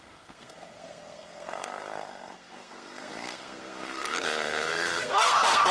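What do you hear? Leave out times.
KTM 1290's V-twin motorcycle engine under way on a gravel road.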